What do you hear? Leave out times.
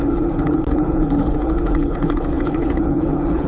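Steady riding noise from a bicycle-mounted GoPro.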